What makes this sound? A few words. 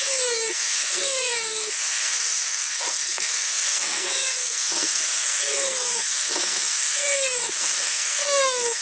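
power tool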